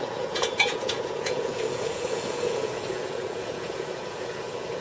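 A steel pot clinks against the metal of a wood-gasifier stove several times in the first second and a half as it is set back down. Under the clinks runs a steady rushing from the freshly boiled water simmering on the fan-forced stove.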